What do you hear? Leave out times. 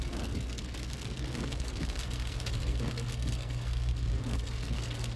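Heavy rain hitting a moving car's windshield and roof, heard from inside the cabin as a dense, steady patter of drops over the car's low, steady road hum.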